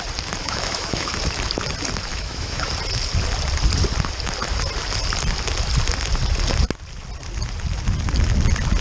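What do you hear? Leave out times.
Heavy rain falling on the river surface, a steady hiss of pattering drops with many sharp ticks of drops striking close to the microphone, and a low rumble underneath.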